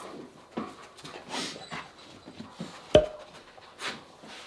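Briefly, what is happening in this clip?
German Shepherds panting and sniffing at close range.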